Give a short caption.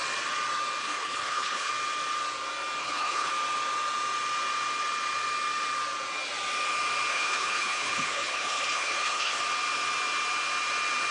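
Handheld hair dryer running steadily, blowing wet acrylic pour paint across a canvas: a rush of air with a steady whine over it, dipping briefly a couple of times as the dryer is moved.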